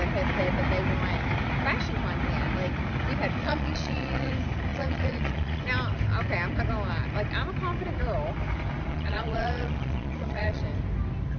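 Women talking in conversation over a steady low rumble.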